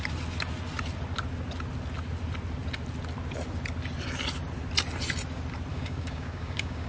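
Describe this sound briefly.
Two boys eating cooked fish with their fingers: many short clicks and smacks of chewing and of picking flesh from the bones, over a steady low rumble.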